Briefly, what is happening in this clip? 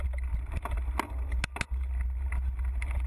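Wind rumbling on an action camera's microphone while a mountain bike rides rough singletrack, with scattered clicks and rattles from the bike and tyres over the ground.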